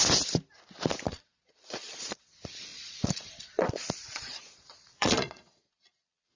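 Handling noise from a phone being moved about: a string of knocks and rubbing scrapes on its microphone, with the sharpest knocks right at the start and again about five seconds in.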